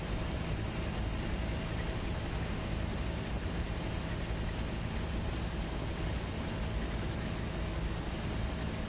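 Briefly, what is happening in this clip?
A vehicle's engine running steadily, with a constant low hum under a broad rushing noise, and no sudden events.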